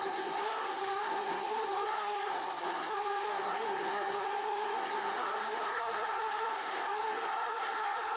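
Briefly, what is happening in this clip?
DJI Mavic Mini quadcopter's four motors and propellers buzzing in flight, heard close up from a camera mounted on the drone. The buzz is steady, its pitch wavering slightly as the drone holds against the wind, over a hiss of rushing air.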